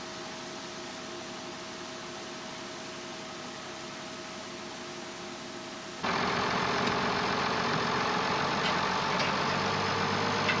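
International Harvester 1586 tractor's diesel engine running steadily. About six and a half seconds in, the sound cuts to a louder, rougher engine run that fades out near the end.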